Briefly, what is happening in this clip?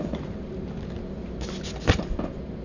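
Tarot cards being handled: a few scattered soft taps and flicks of card against card and the table.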